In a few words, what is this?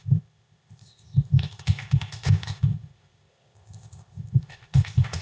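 keyboard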